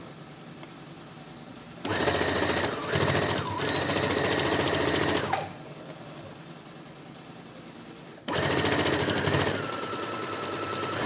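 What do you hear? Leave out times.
Electric domestic sewing machine stitching through stiff cotton fabric in four short runs, with pauses between them.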